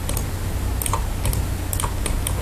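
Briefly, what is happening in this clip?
Computer mouse clicks, about ten scattered single clicks, over a steady low hum.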